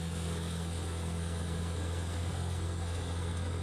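A machine running steadily: a low hum with a steady hiss over it.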